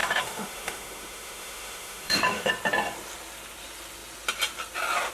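Masala sizzling gently in a pot as fried chicken pieces are tipped in and stirred through it, with a metal spatula clinking and scraping against the pot several times about halfway through.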